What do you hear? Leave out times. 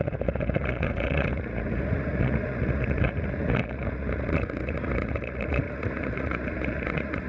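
Steady, muffled running of the jet-ski engine that drives the flyboard, dull with little treble, overlaid by constant rubbing and knocking close to the microphone.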